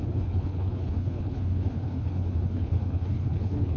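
Long-distance bus heard from inside the passenger cabin: a steady, loud low drone of engine and road noise.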